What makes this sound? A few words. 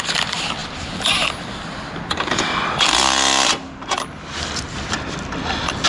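impact driver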